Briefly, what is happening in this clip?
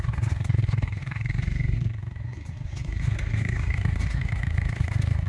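Four-wheeler (ATV) engine running at low speed as it tows a loaded steel mesh utility cart over a rough dirt trail, with scattered sharp clicks and rattles.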